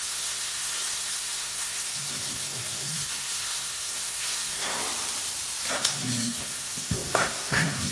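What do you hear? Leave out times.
Food frying in oil in a pan on a gas range, a steady sizzling hiss that slowly fades, with a few faint low sounds now and then.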